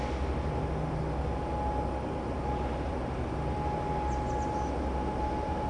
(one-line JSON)
{"title": "wild turkeys and construction noise, Headlands CA", "description": "early morning recording trying to capture the wild turkey call which was masked by some road surfacing process", "latitude": "37.83", "longitude": "-122.52", "altitude": "41", "timezone": "Europe/Tallinn"}